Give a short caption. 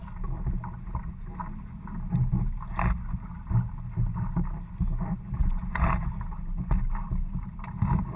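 A sailing dinghy under way: wind rumbling on the microphone, with water rushing and slapping along the hull.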